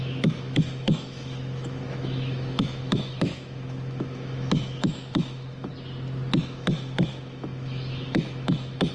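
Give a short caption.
Hammer striking a steel stone chisel held against a rock, sharp ringing hits coming singly or in quick runs of two to four with short pauses between, as the stone is worked to split it.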